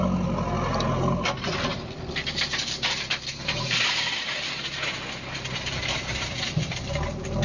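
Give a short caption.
JCB 3DX backhoe loader's four-cylinder diesel engine running under load as it lifts and tips a bucket of gravel into a steel tipper body, with stones rattling and pouring and a few sharp knocks.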